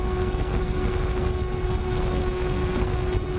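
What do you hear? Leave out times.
FPV model aircraft's motor and propeller whining steadily, heard from on board over a constant rush of air.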